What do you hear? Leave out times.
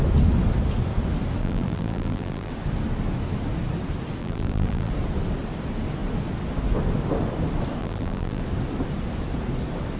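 Steady rain with rolls of thunder.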